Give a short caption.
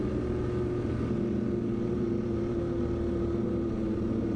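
A sportbike engine heard from the rider's seat, first cruising at a steady note.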